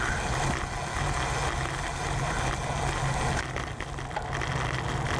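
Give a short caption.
Steady rush of wind and road noise from a bicycle road race under way, with a heavy low rumble.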